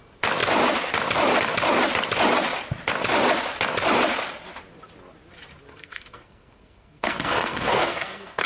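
Shotgun shots fired in quick succession, each ending in an echo. One rapid string lasts about four seconds, there is a pause of about three seconds, and then a second rapid string follows.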